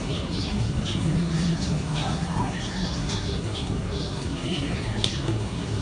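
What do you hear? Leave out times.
Litter of kittens eating together: faint, scattered small clicks of chewing and licking, with a few brief, faint high calls that rise and fall, over a steady low hum.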